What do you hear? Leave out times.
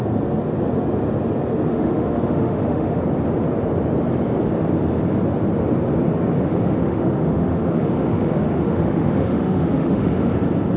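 Boeing 737-800's CFM56-7B jet engines in flight, a steady low rumble that grows slightly louder.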